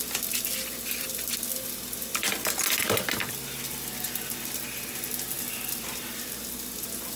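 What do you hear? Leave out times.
Corn and cherry tomatoes frying in olive oil in a skillet, sizzling while a utensil stirs them, scraping and clicking against the pan.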